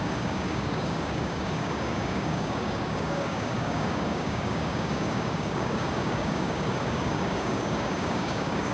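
Steady rumbling hum of an underground subway platform, with rail and train running noise and no distinct events.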